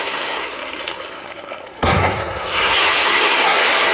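Aerial firework shells: the dense crackling of a gold glittering burst fades, then a single sharp shell burst goes off about two seconds in, followed by a fresh swell of crackling.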